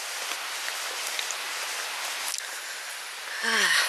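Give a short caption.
Steady rush of the River Lyn's flowing water.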